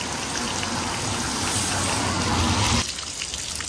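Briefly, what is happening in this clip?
Water trickling and splashing from a spout and a wooden ladle onto stones and fallen leaves. The sound changes abruptly several times.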